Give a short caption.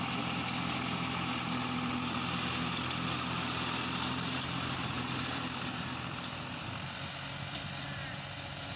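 Ferrari Cobram 65 RS compact tractor's engine running steadily while it drives a rear slasher mower through long grass.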